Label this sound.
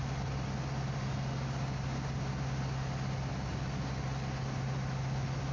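boat engine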